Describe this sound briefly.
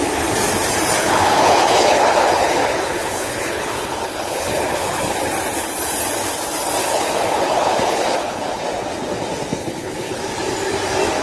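Container freight train passing through at speed.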